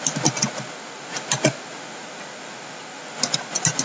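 Computer keyboard and mouse clicks in small clusters: several quick clicks about half a second in, two more near a second and a half, then a short flurry near the end.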